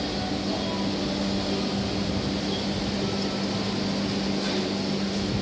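Steady mechanical hum of a running machine, with one strong low tone and an even noise over it.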